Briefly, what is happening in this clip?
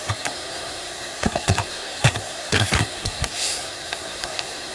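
Computer keyboard keystrokes and mouse clicks as a search term is typed.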